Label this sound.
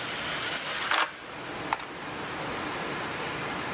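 cordless driver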